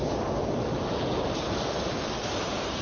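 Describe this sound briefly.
Ocean surf.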